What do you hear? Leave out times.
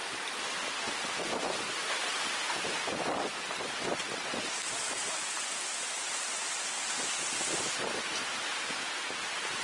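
Heavy wind-driven rainstorm: rain lashing the thatched roof and bamboo slat floor of an open hut as a loud, steady hiss, with wind buffeting the microphone.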